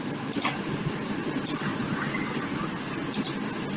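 Computer mouse clicking: three pairs of quick, faint clicks over a light room hiss.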